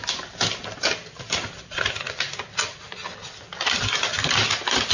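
Crinkling and clicking of small gift packaging being opened by hand. The sound is sparse at first and gets denser and louder over the last couple of seconds.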